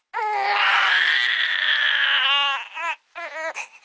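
Baby crying: one long wail starting about a third of a second in, breaking into shorter, wavering sobs near the end.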